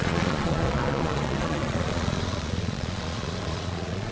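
A low, steady motor rumble like a passing vehicle, loudest about half a second in and then slowly fading.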